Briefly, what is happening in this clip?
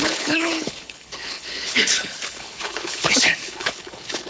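A man's wordless cries and groans of pain after grabbing at his burning belongings with his hands.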